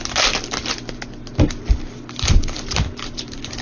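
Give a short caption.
Trading-card pack wrapper crinkling and tearing in irregular crackles as hands open the pack and handle the cards, with a few dull bumps among them.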